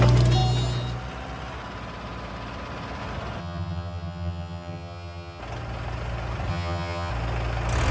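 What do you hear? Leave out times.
Heavy diesel engines running.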